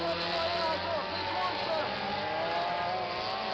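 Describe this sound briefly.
Autocross race cars' engines at full throttle on a dirt track, the pitch climbing and dropping again and again as they accelerate, shift and brake for the corners, with more than one car audible at once.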